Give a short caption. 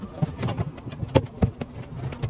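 Irregular knocks, taps and scrapes of copper gutter and downspout parts being handled and fitted.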